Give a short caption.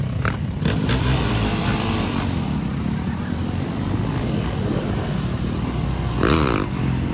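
Dirt bike engines running and revving as riders hold wheelies, their pitch rising and falling again and again with the throttle.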